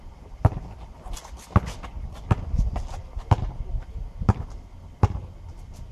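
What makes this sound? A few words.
basketball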